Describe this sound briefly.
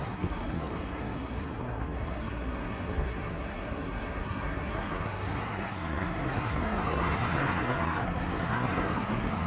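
Steady road traffic passing, with diesel engine hum.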